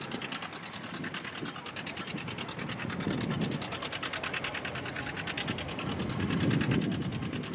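John Deere R two-cylinder diesel engine pulling a plow under load, running with a steady, rapid, even exhaust beat.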